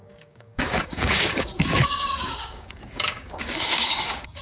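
Livestock bleating: two long wavering calls, with a third starting near the end, and a few sharp knocks between them.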